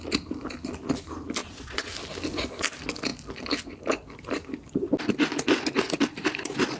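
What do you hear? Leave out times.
A person eating cake in big bites: wet chewing and smacking with crunchy bits, and chopsticks digging into the cake.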